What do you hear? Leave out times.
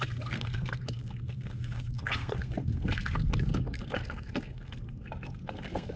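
Water splashing and trickling around a redfish held by hand at the surface and worked back and forth to revive it after unhooking, over a low steady hum.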